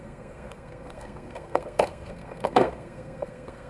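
Handling of a cut-open thin PET plastic bottle while string is looped around its neck: a few soft plastic crinkles and taps, the sharpest about two seconds in.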